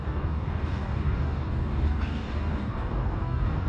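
Steady low rumble of road traffic, with a brief faint high-pitched tone about two seconds in.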